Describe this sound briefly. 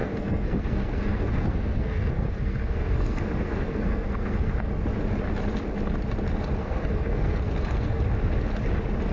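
Steady wind rumble on a handlebar-mounted camera's microphone as a mountain bike rolls over a dirt-and-gravel road, with light ticks of grit under the tyres.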